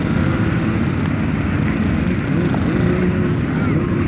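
Several motocross bike engines idling and revving, their pitch rising and falling, over a steady low rumble.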